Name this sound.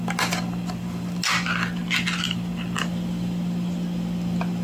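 kitchen utensils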